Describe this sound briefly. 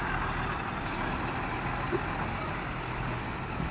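Bus diesel engine running at low speed as the bus manoeuvres slowly, a steady low hum. A couple of short knocks come late on.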